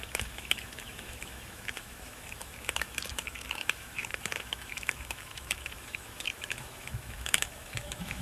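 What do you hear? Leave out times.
Several cats crunching dry kibble: a busy, irregular run of crunches and clicks.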